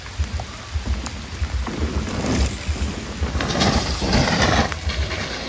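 Rain ambience: a steady hiss of rainfall with irregular low thumps, and a rush of noise that swells about one and a half seconds in and dies away near the end.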